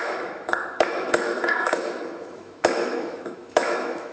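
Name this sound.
music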